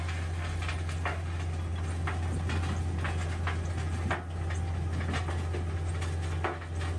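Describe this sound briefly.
Metso Lokotrack track-mounted jaw crushing plant running with a loud, steady low drone.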